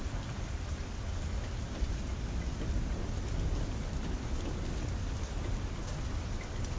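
Steady rain during a spring thunderstorm, over a constant low rumble, with scattered drops ticking.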